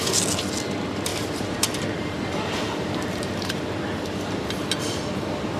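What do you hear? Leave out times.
Metal chopsticks scraping and clinking against a stainless steel bowl.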